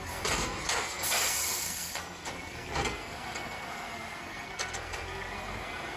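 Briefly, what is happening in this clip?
Mack MRU Heil Odyssey front-loader garbage truck running steadily.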